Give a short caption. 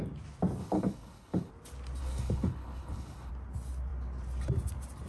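Flour being sifted through a wooden-rimmed drum sieve over an enamel bowl: soft rubbing and scratching as the sieve is shaken.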